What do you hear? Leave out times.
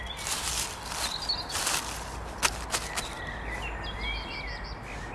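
Dry fallen leaves rustling as a porcino is picked from the leaf litter and the picker moves through the wood.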